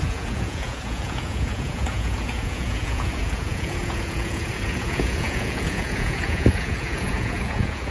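Street ambience of car tyres hissing on wet asphalt as a car passes, with a low wind rumble on the microphone and a couple of dull knocks in the second half.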